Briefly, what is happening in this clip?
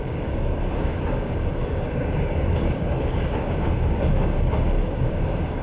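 Steady running noise of a moving passenger train heard from inside the carriage: wheels rolling on the rails with a low, even rumble.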